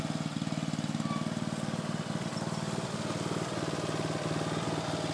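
Scotts riding lawn mower's small engine running steadily as the mower drives along, with a fast, even pulse. The engine note drops a little a bit before halfway through.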